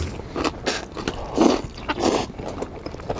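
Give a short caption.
Close-up eating sounds: chewing and biting of pan-fried pollack pancakes and noodles, with scrapes of utensils, coming in irregular short bursts.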